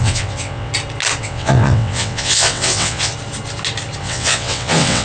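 A foil trading-card pack being torn open and its cards handled: faint crinkling with a few sharp rustles.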